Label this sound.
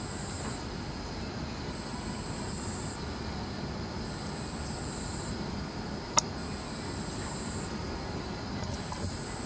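insects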